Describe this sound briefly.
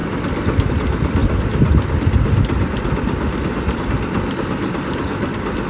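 Engine of a truck-mounted water-well drilling rig running steadily, with a rattle of knocks from the rig's machinery.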